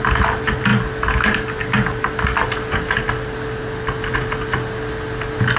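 Typing on a computer keyboard: quick runs of keystrokes through the first half, then only scattered keys, and a short burst about five and a half seconds in. A faint steady hum runs underneath.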